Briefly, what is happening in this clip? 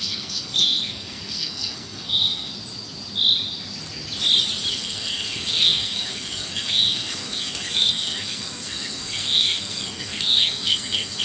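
Bird calls.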